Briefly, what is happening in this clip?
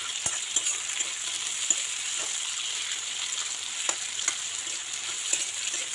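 Sliced onions sizzling steadily in hot refined oil in a steel kadai, stirred with a steel ladle that scrapes and clicks against the pan now and then.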